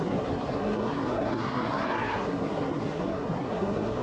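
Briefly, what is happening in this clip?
Car driving on city streets: steady road and wind noise.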